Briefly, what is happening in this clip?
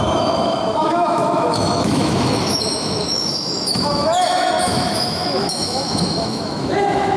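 Basketball game on a hardwood court in a reverberant gym: the ball bouncing, short high sneaker squeaks on the floor, and players' voices calling out.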